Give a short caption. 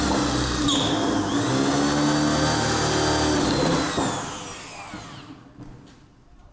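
Corded electric drill boring small rivet holes through thin galvanized steel, the outlet collar's flange and the gutter beneath.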